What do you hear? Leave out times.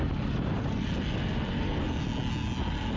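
2004 KTM 450 EXC's four-stroke single-cylinder engine running under load as the bike is ridden on a dirt motocross track, heard from on the bike through heavy wind noise on the microphone.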